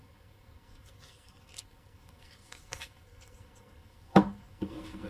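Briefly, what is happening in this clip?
Game cards and a cardboard box being handled on a table: a few light rustles and clicks.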